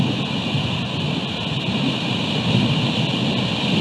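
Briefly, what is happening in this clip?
Steady rain and wind noise on an outdoor camera microphone: a low rumble under an even hiss.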